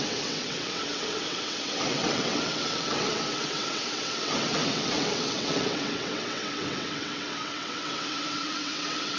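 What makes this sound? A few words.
cutting torch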